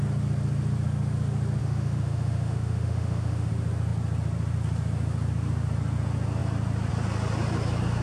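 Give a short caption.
Lancer Evolution VIII MR's G-Force complete engine, a turbocharged 4G63 inline-four, idling steadily. The idle note grows a little fuller toward the rear of the car, by the exhaust.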